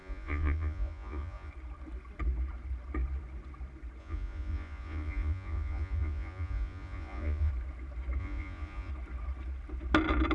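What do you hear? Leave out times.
Water rushing along the hull of a sailboat under sail, over a steady low wind rumble.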